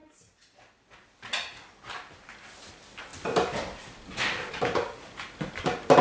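A German shepherd moving on a laminate floor and nosing at glass scent jars set in a wooden board: a series of soft knocks and clinks, getting busier in the last few seconds, after a second or so of near silence.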